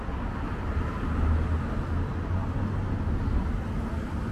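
City street traffic: a steady low rumble of passing vehicles, swelling slightly about one and a half seconds in.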